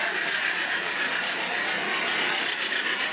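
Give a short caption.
WDM-3A Alco diesel locomotive running with its train.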